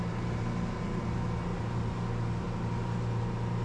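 Yamaha F90 four-stroke outboard running steadily under way, a steady low drone with the rush of water along the aluminum hull, heard from inside the boat's enclosed cabin.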